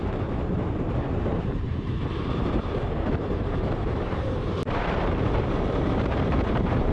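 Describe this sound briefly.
Motorcycle running at speed with heavy wind rushing over the microphone.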